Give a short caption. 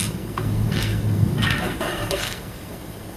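Small plastic Lego pieces clicking and clattering as they are handled and pressed together, with brief rustles of the instruction booklet's pages.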